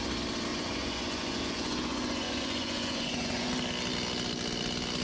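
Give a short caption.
Stihl MS 170 two-stroke chainsaw idling steadily after being warmed up.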